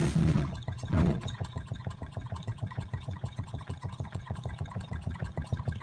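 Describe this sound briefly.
Two Roland Reichelt ADLER model hot-air (Stirling) engines running together: a fast, steady mechanical ticking of their linkages over a low hum.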